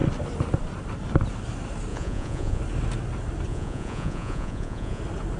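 Steady low outdoor rumble with wind on the microphone, broken by a sharp knock at the start and another about one and a half seconds in as the camera and the caught sheepshead are handled.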